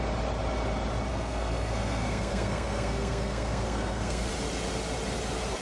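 Diesel engine of a bulk seed semi truck running steadily, with a constant low rumble under an even rushing noise; the rumble drops away near the end.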